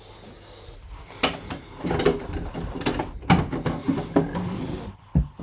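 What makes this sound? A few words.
handling noise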